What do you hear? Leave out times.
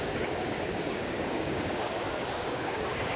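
Ocean surf washing into the shallows in a steady rush of water, with faint voices of bathers in the water.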